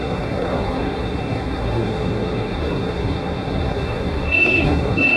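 A trace drug detector's alarm beeping near the end, a loud, steady high-pitched beep repeating about one and a half times a second, signalling that the sample has tested positive for cocaine. Before it, steady background noise while the machine analyses the sample.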